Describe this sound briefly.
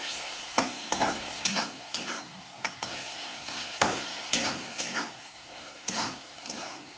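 Metal spatula scraping and clacking irregularly against a metal kadhai while stirring grated beetroot halwa, which sizzles steadily underneath as it is fried down on the gas flame.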